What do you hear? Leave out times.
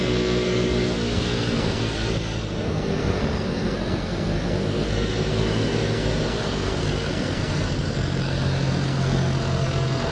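Small motor scooter's engine running under way, its pitch rising and falling several times as the rider speeds up and eases off, over a steady rush of wind and road noise.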